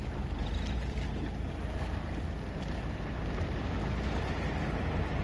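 Steady wind buffeting the microphone over the wash of sea waves and surf.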